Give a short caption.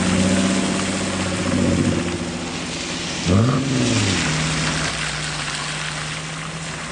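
BMW E46 3 Series cars pulling away slowly on a wet road, engines running with tyres hissing through standing water.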